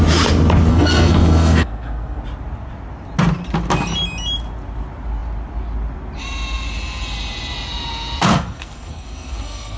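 A cat scrambling on a wooden wardrobe shelf, with a few knocks and scrapes. After a cut, an automatic dog-ball launcher fires with one sharp, loud thunk about eight seconds in.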